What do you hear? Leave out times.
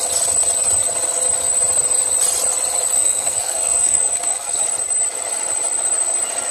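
Engine lathe cutting a groove into a spinning 25 mm metal plate disc: a steady metal-on-metal cutting noise with a high steady whine over the machine running.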